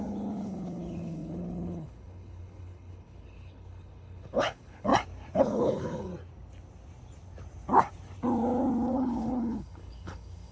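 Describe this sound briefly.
Beagle baying.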